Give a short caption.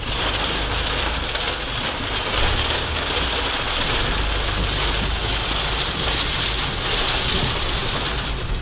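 Cabin noise of a car driving slowly through a rainstorm: a steady low rumble of engine and tyres under the hiss of rain on the glass.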